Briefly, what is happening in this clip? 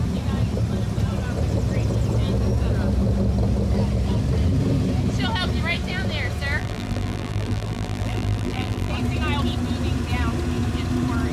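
Classic cars and hot rods rolling slowly past one after another, their engines idling with a steady low exhaust rumble.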